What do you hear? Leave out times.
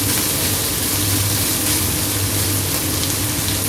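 Rice vermicelli, bok choy and other vegetables sizzling steadily in a hot non-stick pan as they are stir-fried, with a spatula stirring and faint ticks of utensils against the pan.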